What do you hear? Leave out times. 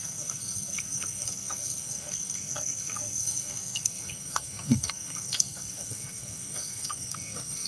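Steady high-pitched drone of forest insects, with scattered small clicks and taps of someone eating: a metal spoon against food on a leaf, and chewing.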